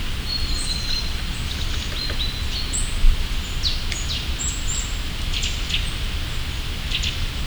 Schönbuch Nature Park, Heuberger Tor - Schönbuch Nature Park in early autumn
Naturpark Schönbuch im Frühherbst: Wind bewegt trockene Kastanienblätter im Baum und auf dem Boden, Vogel klopft gegen Baumrinde. Seltene 5 Minuten ohne Flugzeug-Geräusch.
Schönbuch Nature Park in early autumn: Wind moves dry chestnut leaves in the tree and on the ground, bird knocks against tree bark. Rare 5 minutes without aircraft noise.